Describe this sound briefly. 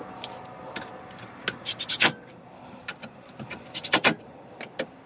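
Irregular sharp clicks, clinks and knocks of hand work on a car's plastic underbody guard, its tabs and bolts being worked loose.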